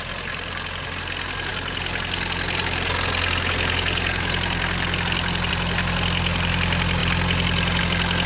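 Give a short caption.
Kubota four-cylinder engine in an orange ride-on mower idling steadily.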